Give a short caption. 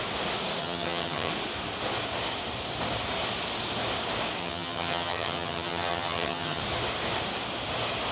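Tobu 50070 series electric train passing through the station at speed without stopping.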